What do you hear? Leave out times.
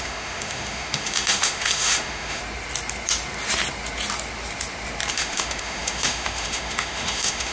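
Irregular light clicks and short scrapes of photocards and plastic binder sleeves being handled.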